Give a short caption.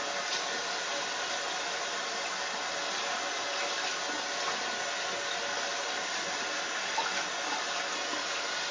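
Tap water running steadily into a bathroom sink as things are rinsed out.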